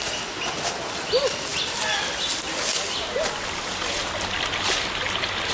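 Bush ambience with birds calling: two short arched calls and some thin higher notes over a steady background hiss, with a sharp click about two and a half seconds in.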